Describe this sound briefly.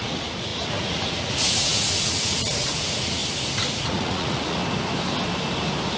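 BMW 4 Series running on a roller dynamometer test stand: a steady whirring of engine and rollers.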